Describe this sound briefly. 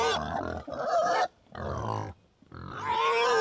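Domestic pig grunting and squealing in a rapid, loud string of calls with short breaks between, some brief and some drawn out and wavering in pitch.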